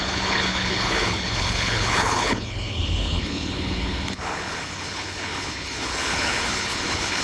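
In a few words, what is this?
welding arc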